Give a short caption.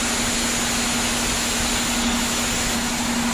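Large vertical band sawmill running steadily with a constant hum, its blade sawing lengthwise through a jackfruit log.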